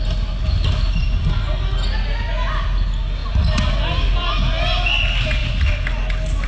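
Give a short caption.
Volleyball rally in a large gym hall.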